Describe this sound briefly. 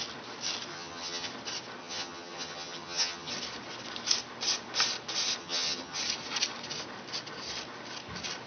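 Light, quick taps of fingers on a folded paper, shaking tiny sundew seeds out onto a peat moss and perlite mix.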